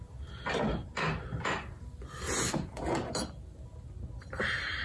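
Steel trailer-jack parts and mounting brackets being handled: a handful of short knocks and clatters of metal against metal, then a brief scraping rub near the end.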